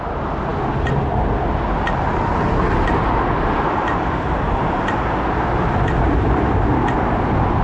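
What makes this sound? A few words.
traffic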